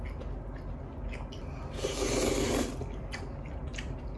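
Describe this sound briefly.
Mouth sounds of eating a spicy chicken and noodle stir-fry: quiet chewing and wet smacking.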